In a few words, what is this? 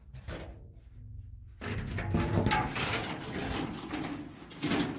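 footsteps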